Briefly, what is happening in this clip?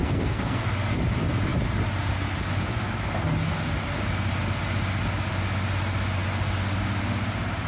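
Caterpillar 345C L hydraulic excavator's diesel engine running steadily while the boom and bucket are worked, with occasional knocks and clunks as the arm moves.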